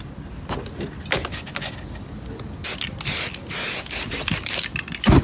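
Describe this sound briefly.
Aerosol spray paint cans hissing in short bursts.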